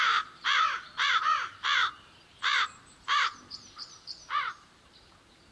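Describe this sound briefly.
Crows cawing: many short harsh calls in quick runs.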